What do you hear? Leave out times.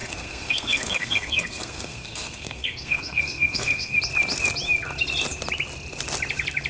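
Outdoor insect chorus.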